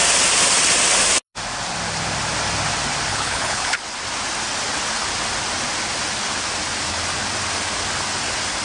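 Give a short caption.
Small creek waterfall pouring over a rock ledge into a pool: a steady rush of falling water.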